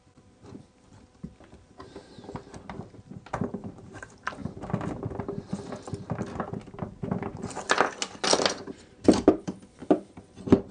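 Wooden tea cart wheel being worked apart by hand: scattered clicks, knocks and creaks from a loose rim segment and the wooden wedge in its joint. They get busier, with a run of sharper knocks and cracks about seven and a half seconds in as the segment is worked loose.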